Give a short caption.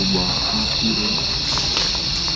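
Steady high-pitched drone of forest insects.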